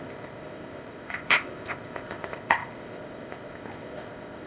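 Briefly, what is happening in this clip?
RJ45 plugs clicking into the jacks of an NS-468 network cable tester, with light plastic handling between.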